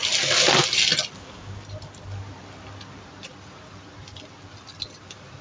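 A hand rummaging through a heap of costume jewellery, metal chains and beads jangling and clinking for about a second and a half, then a few faint clicks as a single necklace is handled.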